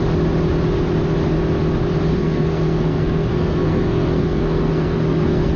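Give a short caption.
Mercury outboard motor pushing the boat along at a steady cruising speed: an even engine hum that holds one pitch throughout, with no revving.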